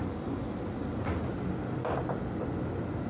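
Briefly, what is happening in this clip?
A few sharp knocks and clicks of kitchen things being handled while cooking.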